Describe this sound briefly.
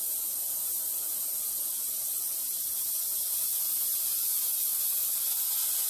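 Steam hissing steadily out of a stovetop pressure cooker's release valve as the pressure is let off by hand. The hiss grows a little louder.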